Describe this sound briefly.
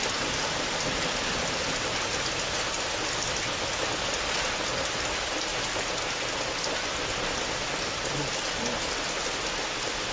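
Steady rain falling.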